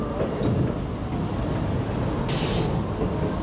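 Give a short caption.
Gerstlauer family roller coaster train running past on its steel track: a steady rumble of wheels on rail.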